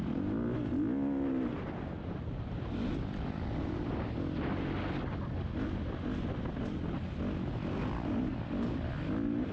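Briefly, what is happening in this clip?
Four-stroke single-cylinder dirt bike engine ridden hard along a trail, its pitch rising and falling over and over as the throttle opens and closes through the turns, over a steady low rumble.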